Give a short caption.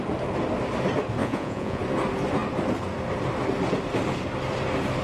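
Interior running sound of a JR Kyushu 415 series 500 subseries electric multiple unit travelling at a steady speed: wheel-and-rail noise under the car with a steady hum of even pitch from the running gear.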